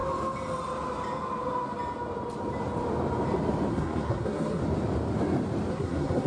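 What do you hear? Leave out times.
Union Pacific grain train passing at speed.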